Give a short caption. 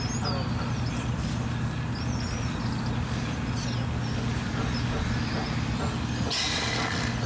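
Small birds chirping and twittering on and off over a steady outdoor background hum.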